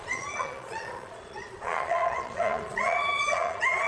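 Dog giving a rapid string of high-pitched, yipping barks, louder from about two seconds in.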